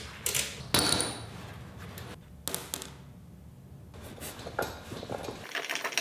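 Metal clicks and clinks from a wrench working on a Honda CB750K's exhaust pipe hardware: a few sharp separate clinks at first, then a quick run of small clicks near the end.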